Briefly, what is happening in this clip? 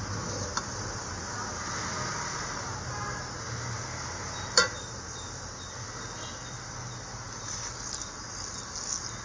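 Steady low background hiss.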